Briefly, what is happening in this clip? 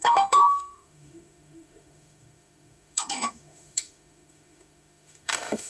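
Metal utensils clinking against dishes.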